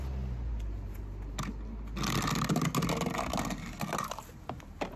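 Toy jeep rattling and scraping along a track of wooden craft sticks, a dense clatter of quick clicks lasting about two seconds, followed by a few separate sharp clicks near the end.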